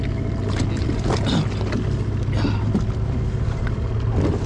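Small boat on the sea: a steady low drone with wind on the microphone, broken by a few short knocks and splashes of water.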